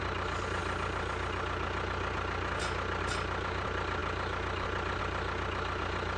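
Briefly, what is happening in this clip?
A motor running steadily.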